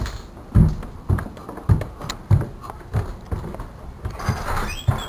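Footsteps: a person walking, heavy low thuds at about two steps a second.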